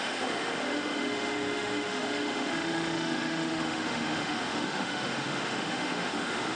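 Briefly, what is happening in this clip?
Harbor Freight mill-drill converted to CNC, its spindle running at 850 RPM while a 3/8-inch two-flute end mill cuts a helical path into half-inch hot-rolled steel: steady motor, gear and cutting noise.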